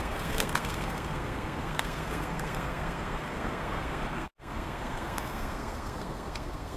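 Steady outdoor background noise with a low rumble and a few soft clicks. The sound cuts out for an instant about halfway through.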